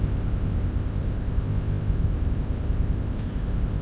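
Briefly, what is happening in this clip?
Steady low rumbling room noise of a large indoor pool hall, even throughout with no distinct events.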